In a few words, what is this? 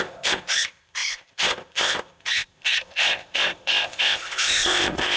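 cordless drill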